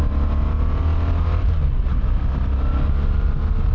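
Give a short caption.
BMW R1300GS boxer-twin engine on the move.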